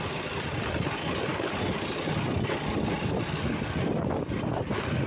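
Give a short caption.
A vehicle travelling along a rough dirt road, its engine running with an uneven noise that rises and falls throughout.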